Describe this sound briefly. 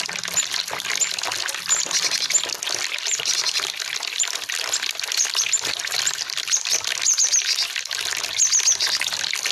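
Cinereous tits (gelatik batu) calling in quick series of high chirps over the steady rush of flowing water.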